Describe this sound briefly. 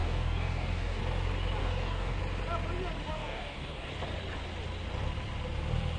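JCB backhoe loader's diesel engine running as the machine pushes and spreads gravel, the engine note swelling and easing several times as it works. People talk in the background.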